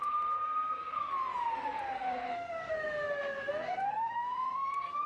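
Emergency vehicle siren in a slow wail: the pitch climbs, holds, slides down over a couple of seconds and climbs again about three and a half seconds in.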